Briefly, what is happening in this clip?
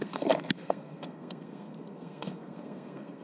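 Knocks and rattles from a cod being unhooked on a plastic sit-on-top kayak as a soft-plastic paddle-tail lure is worked out of its mouth.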